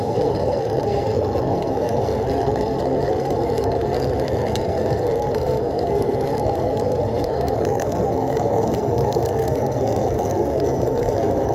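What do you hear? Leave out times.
Shielded metal arc (stick) welding arc burning steadily as a stringer fill bead is run overhead: a continuous, even crackle and sizzle.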